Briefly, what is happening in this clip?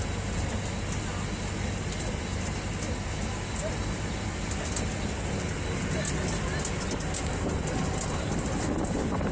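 Tourist train riding along steadily, its engine humming low under a constant running rumble with small rattles and clicks.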